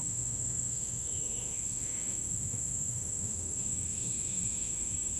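Steady, high-pitched chorus of insects trilling in the background, cutting off suddenly near the end.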